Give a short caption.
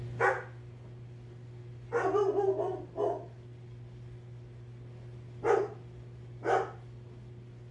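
A dog barking in short barks, about seven in all.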